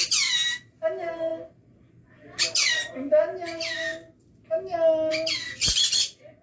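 Green-cheeked conure giving about five loud, short screeching calls that fall in pitch, with softer chattering calls between them. A sharp click comes about five and a half seconds in.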